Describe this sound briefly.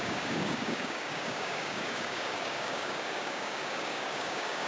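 Sea waves surging and washing over rocks on a rocky shore: a steady rushing hiss that swells and eases.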